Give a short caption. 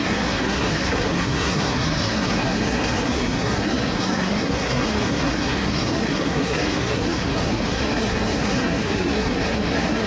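A long freight train's cars rolling past at steady speed, steel wheels clacking over the rail joints under a continuous rumble.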